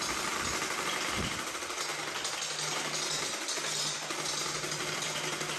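Electric gel ball blaster firing on full auto: a continuous rapid rattle of shots with a steady low motor hum that drops out twice.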